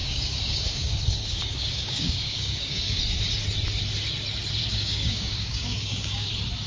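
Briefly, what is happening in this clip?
A steady high-pitched chorus of outdoor animal calls that swells and eases, over a constant low rumble.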